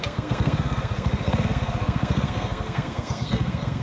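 A small vehicle engine running at a steady speed close by, with a fast, even beat.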